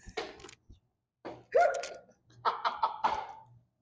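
A man's laughter dying down in a few short, breathy bursts with pauses between them.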